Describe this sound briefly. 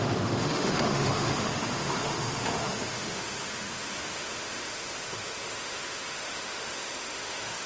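Steady rushing hiss of air moving through a railway tunnel station.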